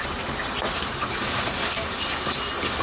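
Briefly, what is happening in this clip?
Chicken karahi simmering in a pot with water being added, a steady liquid bubbling and sizzling, with light clicks of a wooden spoon against the pot.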